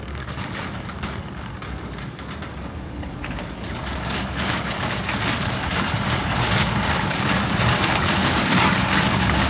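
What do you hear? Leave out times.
Car on the move.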